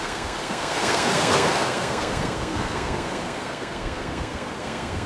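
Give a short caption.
Sea surf washing onto a sandy shore, with wind buffeting the microphone.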